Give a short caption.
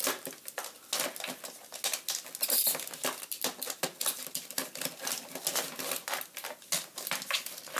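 Plastic action figures knocking and clattering against each other and on a tabletop as they are pushed through a mock fight.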